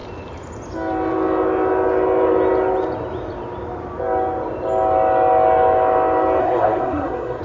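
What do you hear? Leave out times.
Distant multi-note air horn of a CSX freight train's lead locomotive (ET44AC 3386) sounding a long blast, a short one and another long one.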